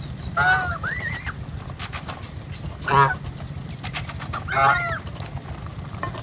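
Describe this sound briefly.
Domestic geese honking in scattered calls, about a dozen spread over the time, some in quick pairs.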